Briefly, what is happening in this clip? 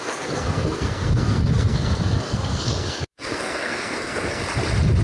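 Small mountain stream rushing and splashing over rocks.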